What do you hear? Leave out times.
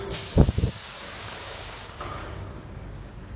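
Pneumatic cylinders of a Parmigiano Reggiano wheel-positioning machine venting compressed air.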